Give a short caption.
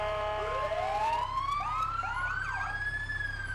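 Emergency-vehicle sirens going off together: two slow wails that rise and fall, bursts of quick yelping, and several long horn blasts in between, over a steady low engine rumble.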